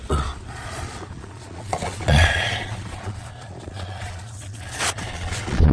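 Handling noise from a phone being moved about in a car's footwell: rustling and scraping with a few knocks, the loudest just before the end, over a low steady hum.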